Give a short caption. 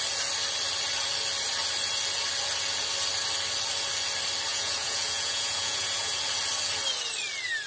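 Corded drill whining as it spins a small DC motor's rotor, with a fine needle file held lightly against the commutator to true its uneven surface.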